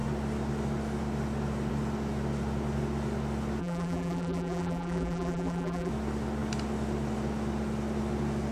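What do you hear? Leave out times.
A steady low hum made of several constant low tones over an even background noise, unchanging throughout.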